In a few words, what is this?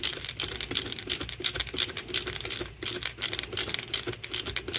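nut driver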